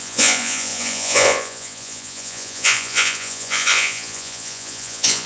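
A metal spoon stirring and scraping chopped tomatoes in a metal kadhai, knocking against the pan several times, over a soft sizzle of the tomatoes cooking down in their own juice.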